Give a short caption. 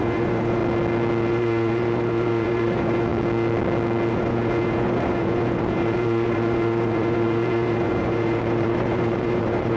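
Electric motor and pusher propeller of a HobbyKing Bixler RC plane running steadily in flight, a constant droning whine heard through its onboard camera, with wind rushing past the plane.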